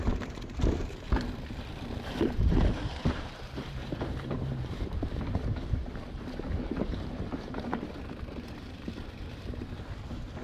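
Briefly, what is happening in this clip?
Giant Trance 29 full-suspension mountain bike ridden over rocky, leaf-covered singletrack: tyres rolling through dry leaves with frequent knocks and rattles from the bike hitting rocks and roots.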